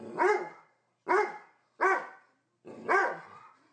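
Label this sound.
dog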